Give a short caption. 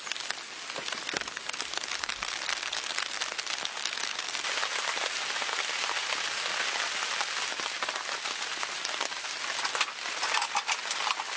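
Steady rain pattering on a tent, an even hiss throughout.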